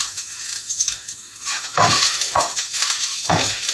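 Ginger slices frying in a little oil with sweet soy sauce in a nonstick pan, sizzling steadily. A metal spatula scrapes across the pan a few times, the loudest scrape about two seconds in.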